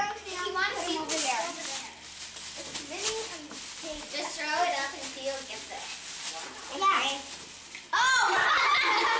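A group of young girls chattering and exclaiming over one another, with a sudden, much louder burst of high, excited voices about eight seconds in.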